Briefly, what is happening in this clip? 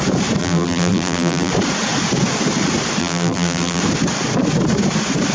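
Wind buffeting the microphone over the rush of rough surf, a steady, unbroken noise with no letup.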